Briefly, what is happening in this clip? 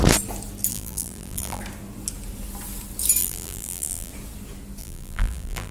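Scattered knocks and light clicks.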